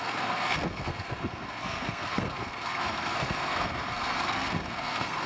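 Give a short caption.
John Deere 210 lawn tractor's newly swapped-in engine running on its first test after the motor swap. It runs steadily, dipping briefly in level a few times.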